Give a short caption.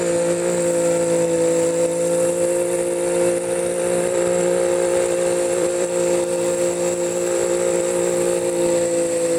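Garden tractor engine running at full throttle while pulling the weight sled.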